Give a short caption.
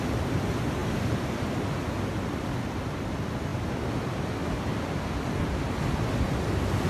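Sea waves breaking over rocks and a stone pier wall: a continuous rush of churning white water that swells and eases as successive waves break and drain away.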